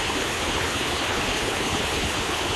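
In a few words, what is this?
waterfall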